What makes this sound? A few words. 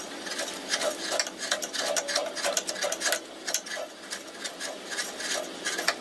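chisel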